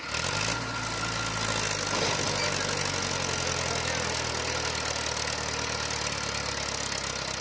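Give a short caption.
Diesel engines of two Mahindra tractors running steadily in deep mud.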